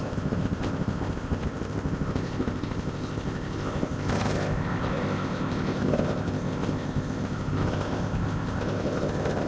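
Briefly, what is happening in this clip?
160 cc rental go-kart engine running under throttle from the driver's seat, its pitch rising and falling as the kart speeds up and slows.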